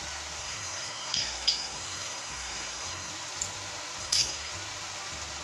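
A few light clicks and clinks of kitchen utensils, one with a brief high ring, over a steady background hiss.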